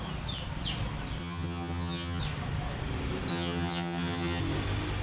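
A small bird chirping: short, quick calls that fall in pitch, mostly in pairs about every second, over a steady low background rumble.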